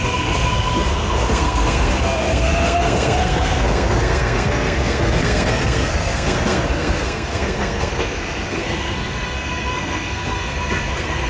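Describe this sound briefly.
R188 subway cars of the 7 train running through an elevated station: heavy rumble of wheels on rail under a steady electric motor whine.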